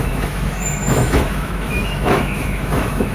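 A bedsheet being unfolded and shaken out, the cloth rustling and giving a few short whooshing flaps, the loudest about one and two seconds in. A steady low hum runs underneath.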